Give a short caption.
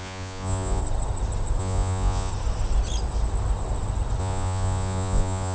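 Insect calling.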